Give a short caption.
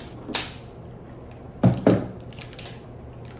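Crab-leg shells cracking and snapping as they are broken apart by hand: a few sharp cracks.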